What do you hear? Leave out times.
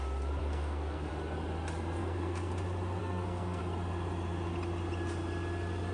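Bulldozer's diesel engine running under load, its pitch slowly rising and falling as the revs change, with a steady heavy low rumble throughout.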